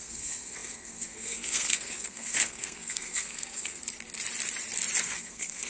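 Shop background: a steady low hum with scattered light rustles and clicks.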